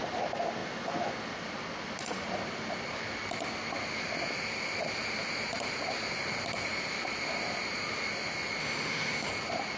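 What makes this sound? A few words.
computer mouse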